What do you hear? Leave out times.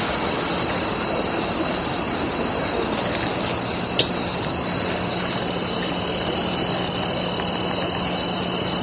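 Steady, unbroken chorus of crickets singing at night.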